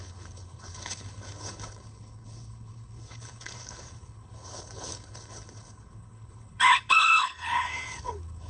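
Bantam chickens softly rustling and scratching in dry leaves and sand. About six and a half seconds in, a bantam rooster crows loudly once: a short crow with a brief break, ending in a falling note.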